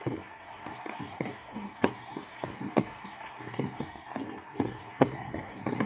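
Rain falling in a garden: a light steady hiss with irregular, uneven taps of heavy drops landing on broad leaves close by, several a second.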